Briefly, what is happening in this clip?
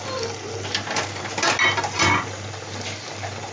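A spatula knocking and scraping against a steel cooking pot as cream is added to grated carrots.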